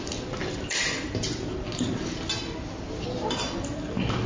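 Hands mixing rice on stainless-steel plates while eating: soft scrapes and small taps of fingers against the metal, with one sharp clink about a second in and a dull knock near the end.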